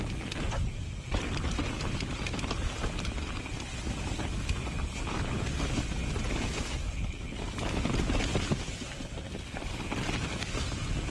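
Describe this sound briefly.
Mountain bike riding fast down a rough dirt trail: wind buffets the camera microphone over a steady rumble and rattle of tyres and bike on the ground.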